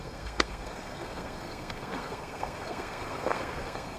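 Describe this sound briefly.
A plastic CD case being handled.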